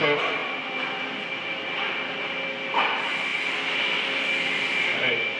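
Steady machinery hum with a constant high whine. About two and a half seconds in there is a sudden burst, followed by a hiss that lasts about two seconds.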